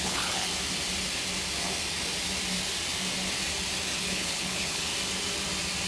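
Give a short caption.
Steady hiss of steam from the 2 ft gauge Darjeeling Himalayan Railway No. 19 steam locomotive standing in steam, over a steady low hum. A few sharp clicks stand out.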